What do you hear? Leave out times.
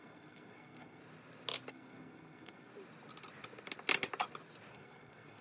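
Small brass and steel parts clicking and clinking as a latch is fitted together by hand with screws, nuts and washers: scattered light taps and ticks, with a few sharper clicks.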